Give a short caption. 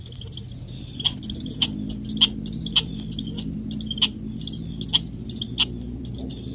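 Outdoor backyard ambience: high, repeated chirping calls with a scatter of sharp clicks.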